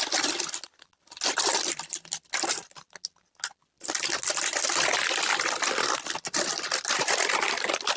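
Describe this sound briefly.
Foil-lined plastic snack bags of popcorn crinkling loudly as they are handled and pulled open. The crinkling comes in two long stretches with a few short crackles between them.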